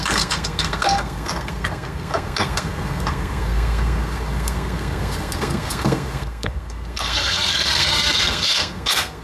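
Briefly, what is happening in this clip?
Keyang cordless impact wrench on a rear brake caliper bolt: the motor whirs up.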